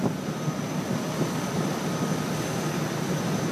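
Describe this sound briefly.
Boat engine running steadily under way, a loud even drone with a steady hum over rushing noise.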